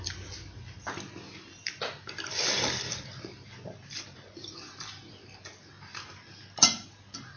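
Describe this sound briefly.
A hand mixing and scooping pakhala, cooked rice soaked in water, in a steel bowl: wet splashing and dripping, with short sharp smacks and clicks of eating throughout.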